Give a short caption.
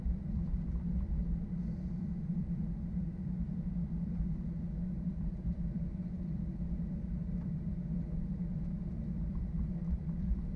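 Cabin noise of a Boeing 737-800 taxiing: the steady low rumble of its CFM56-7B engines at taxi power, with a constant low hum and a faint high whine over it.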